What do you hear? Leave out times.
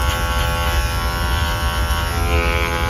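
Oneisall cordless electric pet clippers running with a steady buzz as they trim a dog's fur.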